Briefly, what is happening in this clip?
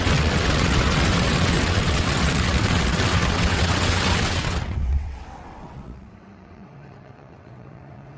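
Built Ford 6.0 Powerstroke diesel with an aftermarket KC turbo.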